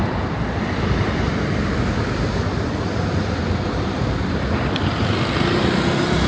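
Steady outdoor city rumble of distant engine noise, with a higher hiss building over the last couple of seconds.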